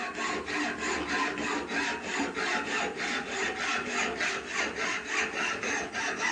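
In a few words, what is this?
hacksaw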